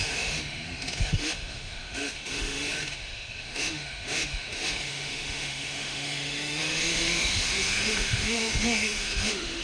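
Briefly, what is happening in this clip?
Kawasaki KX65's small two-stroke single-cylinder engine revving hard and dropping off again and again as the bike is ridden around a dirt motocross track, with one longer held pull late on. Sharp knocks sound throughout.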